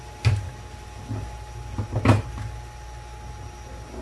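Kitchen clatter from cookware and utensils being handled: two sharp knocks, about half a second and two seconds in, with a few lighter taps between, over a faint steady hum.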